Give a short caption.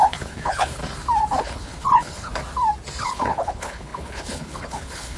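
A litter of young puppies squeaking and whimpering as they nurse and jostle at their mother's belly.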